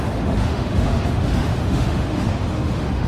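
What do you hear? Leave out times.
Freight train of empty auto rack cars rolling past close by: a steady rumble of steel wheels on rail.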